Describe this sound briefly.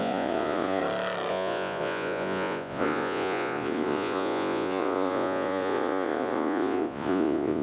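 Formula Offroad hillclimb buggy's engine revving hard under full load up a steep sand hill, its pitch swinging up and down with the throttle and wheelspin.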